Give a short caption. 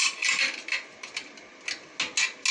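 Metal clinking and clicking as steel parts of an industrial sewing-machine stand are handled and a bolt is worked with an open-end spanner.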